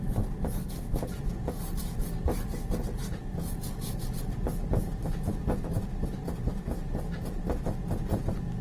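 Flat paintbrush scrubbing oil paint onto a painting panel in many short, irregular scratchy strokes, over a steady low hum.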